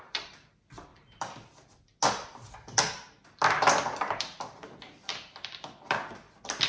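Backgammon checkers being set down, stacked and slid on the board: a string of sharp clicks and clacks, with a denser stretch of rattling and sliding about three and a half seconds in.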